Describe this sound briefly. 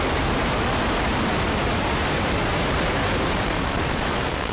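A loud, distorted wash of noise: the soundtracks of many videos played at once, blended so that no single sound stands out.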